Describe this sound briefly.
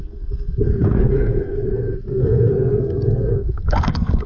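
Muffled underwater sound through a camera housing: water moving around the diver, broken by many irregular knocks and clicks as he handles the spear shaft, fish and line.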